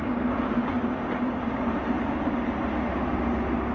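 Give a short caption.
GWR InterCity 125 high-speed train passing, its coaches' wheels running on the rails.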